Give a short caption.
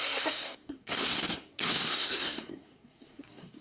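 Porter-Cable cordless driver spinning a socket in short bursts, running a connecting rod cap's fasteners down to lightly snug before final torquing. About a dozen quick runs.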